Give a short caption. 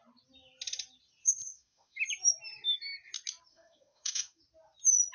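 Brown-chested jungle flycatcher calling: a loose run of short, sharp, high chirps and clicks at irregular intervals.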